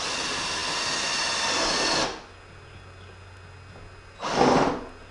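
Cordless drill boring holes through a plastic kayak deck: one steady run of about two seconds, then a shorter burst about four and a half seconds in.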